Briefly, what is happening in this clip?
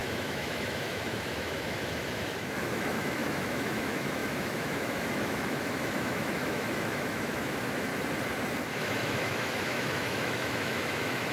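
The Teesta river in flash flood: fast, muddy floodwater rushing as a steady loud noise.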